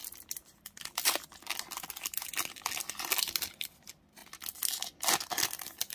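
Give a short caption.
A Pokémon Shining Fates booster pack's foil wrapper crinkling and tearing as it is opened by hand.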